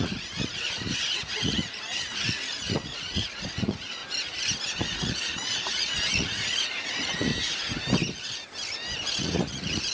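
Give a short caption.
A large feeding flock of seabirds, terns and brown pelicans, with many terns calling at once in a dense, continuous chorus of high calls.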